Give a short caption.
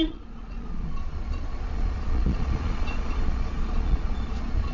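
Car engine running while driving slowly on a dirt road through a herd of cattle.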